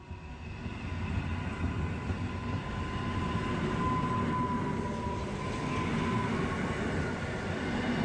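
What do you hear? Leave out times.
Modernized EN57 electric multiple unit sounds two short horn blasts.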